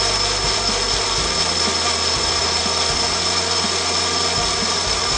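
Small personal blender running steadily with a high whine, puréeing chopped strawberries with no water added. Its low hum steps in pitch a few times.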